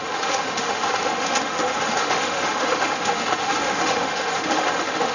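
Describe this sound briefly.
Steady hiss of rain on a car with the engine humming underneath. A few scattered sharp ticks of hailstones striking the roof and windshield break through it.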